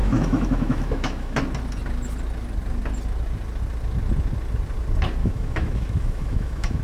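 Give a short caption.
Caterpillar backhoe loader's diesel engine running.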